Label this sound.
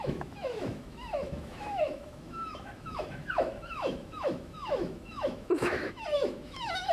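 dog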